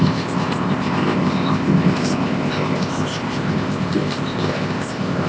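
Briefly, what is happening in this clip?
Steady cabin noise of a car being driven: the engine and tyres on the road make an even low hum inside the car.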